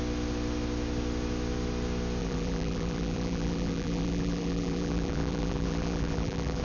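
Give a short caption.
Steady low electrical hum with a faint hiss: the background noise of a blank stretch of recording, with nothing else happening.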